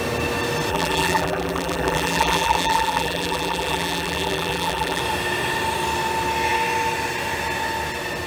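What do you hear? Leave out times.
CNC router spindle cutting sheet stock: a steady high whine with several overtones over a rush of noise.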